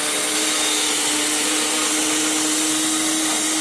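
Countertop blender motor running steadily at full speed, puréeing boiled tomatoes, garlic and water into a smooth liquid. The motor hum holds one even pitch throughout.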